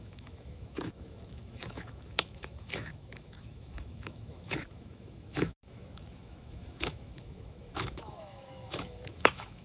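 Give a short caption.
Soft clay slime being kneaded, folded and pressed by fingers, giving many sharp, irregular clicks and pops from squeezed air pockets.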